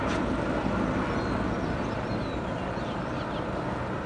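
Distant helicopter in flight: a steady low drone that grows slightly fainter.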